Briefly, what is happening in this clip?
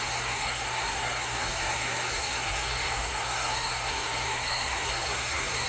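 Handheld electric heat gun running steadily, a constant rush of blown air with a faint whine. It is heating the aluminum bearing housing of an electric unicycle's motor cover so that the metal expands and frees the steel bearing.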